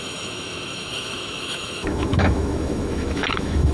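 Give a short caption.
Metal and glass clinks and knocks as a cooking pot's glass lid is lifted off and set down on a camp stove's grate.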